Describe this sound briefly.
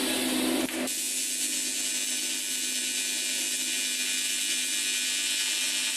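AC TIG welding arc buzzing steadily on an aluminum wheel rim while filler rod is added to a crack.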